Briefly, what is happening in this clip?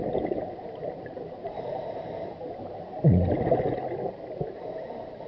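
Scuba regulator bubbles heard underwater.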